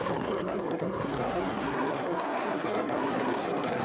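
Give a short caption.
Steady wind rushing over the microphone of a camera riding on a moving Suzuki Raider R150 motorcycle, with the bike's road and engine noise underneath.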